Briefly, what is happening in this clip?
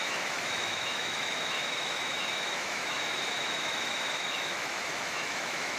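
Heavy rain pouring steadily, with a river rushing beneath it. Over it runs a thin, high tone that keeps breaking off and starting again, with faint regular ticks.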